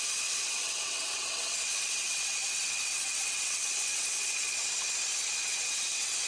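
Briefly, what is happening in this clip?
Electric saw cutting a curve into a handle.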